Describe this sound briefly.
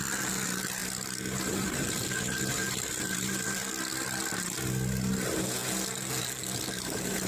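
Mustang 310 mini skid steer's engine running steadily as the machine drives and pushes snow with its tractor-tire pusher, swelling briefly a couple of times.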